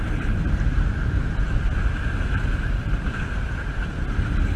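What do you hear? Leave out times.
Wind buffeting an action camera's microphone: a steady, gusty rumble with no breaks, and a faint steady high tone above it.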